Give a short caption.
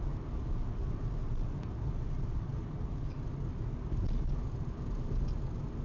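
Steady low rumble of a car driving along the road, engine and tyre noise heard from inside the cabin, with a few faint ticks.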